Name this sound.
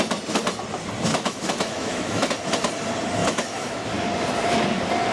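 crossing bell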